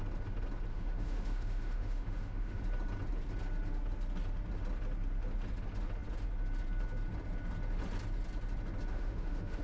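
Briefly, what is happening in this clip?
Sany SY35U mini excavator's diesel engine running steadily as the machine works, with a thin high whine that comes and goes.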